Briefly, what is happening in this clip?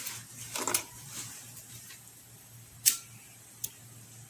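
Scattered light clicks and snips of scissors cutting crochet yarn and small tools being handled and set down on a table.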